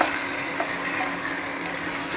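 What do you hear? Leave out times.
Pieces of meat sizzling in hot oil in a pressure cooker pot while being stirred with a spatula, with a few short scrapes and knocks of the spatula against the pot. A faint steady hum runs underneath.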